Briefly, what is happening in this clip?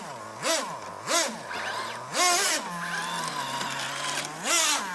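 Traxxas Nitro Slash's small nitro engine idling.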